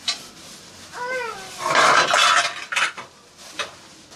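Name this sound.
dishes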